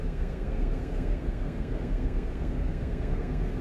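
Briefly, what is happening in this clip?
Steady in-cab drone of a 1-ton truck cruising at highway speed: engine and drivetrain hum with one constant low tone, under tyre and wind noise from the road.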